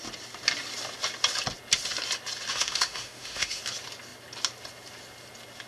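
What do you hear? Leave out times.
Small plastic LEGO pieces clicking and tapping as they are handled and pressed together on a wooden table: scattered, irregular sharp clicks, with some light rustling of paper instructions and plastic bags.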